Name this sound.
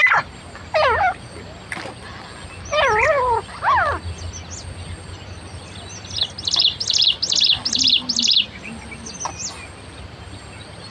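francolin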